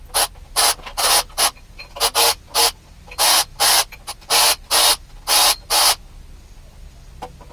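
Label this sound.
ratchet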